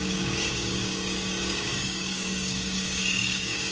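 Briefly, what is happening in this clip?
WS-L1530A automatic CNC woodworking lathe running with a steady motor hum.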